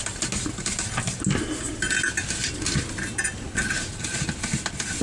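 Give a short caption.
Screwdriver driving the bolts that hold a replacement carburettor and air-filter cover on a four-stroke trimmer engine: irregular small metallic clicks and clinks of the tool and bolts against the carburettor, with a few sharper knocks.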